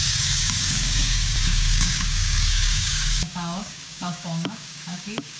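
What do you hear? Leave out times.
Vegetables sizzling in a hot wok while a spatula stirs and scrapes them: a loud, steady frying sizzle over a low rumble.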